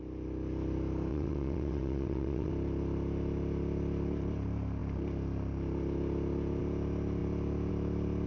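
2022 KTM 1290 Super Adventure S's V-twin engine and exhaust pulling up a hill at a steady engine speed, heard from close behind the rider. The deep, even exhaust note fades in at the start and cuts off at the end.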